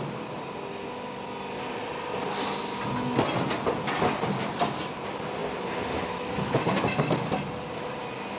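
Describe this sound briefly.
A sheet-steel roll forming production line running.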